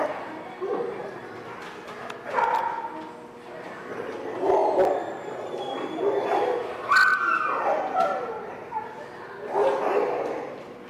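Several dogs wrestling in play, with growls and barks coming in short bursts every second or two.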